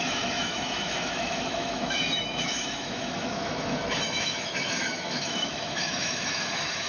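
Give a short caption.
Freight train hopper cars rolling past, their wheels squealing in a high pitch that comes and goes over the steady rumble of the cars.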